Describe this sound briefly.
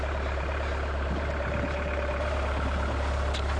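Bobcat mini excavator's diesel engine running steadily at idle, heard from inside the cab, with a few light clicks and knocks.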